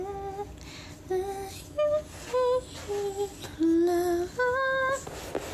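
A woman humming a short tune with her lips closed: a string of separate held notes stepping up and down, with short pauses between them.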